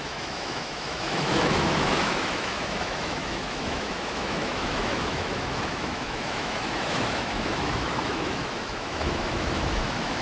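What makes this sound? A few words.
sea waves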